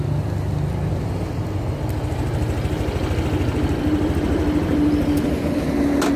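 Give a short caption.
Small motorcycle and scooter engines running as bikes ride past on a road.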